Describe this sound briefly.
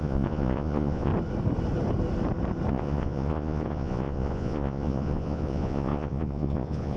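Motorcycle engine running steadily while riding, with wind buffeting the microphone.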